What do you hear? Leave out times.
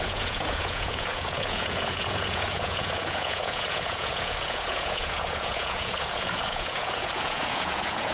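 Breaded chicken drumsticks deep-frying in a large pan of hot oil.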